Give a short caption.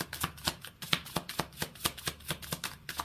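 A tarot deck being shuffled by hand: quick clicking of cards against each other in two runs.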